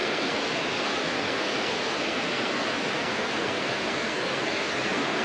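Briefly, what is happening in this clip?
Steady rush of a river's flowing water: an even, unbroken noise.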